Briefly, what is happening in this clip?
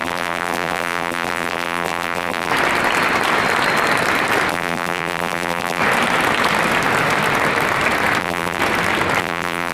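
Audience applauding. After a brief hush.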